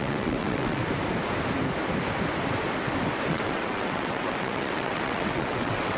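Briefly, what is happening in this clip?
Flash flood of water, mud and woody debris rushing down a dry wash.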